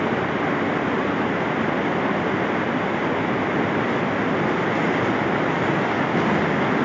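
Rain falling on the plastic film roof of a greenhouse, a steady even hiss.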